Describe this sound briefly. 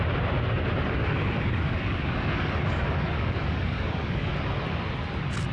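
Jet engines of an Airbus A319 during its landing roll.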